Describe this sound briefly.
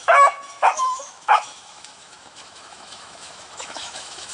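Rabbit-hunting hounds barking and yipping in short bursts.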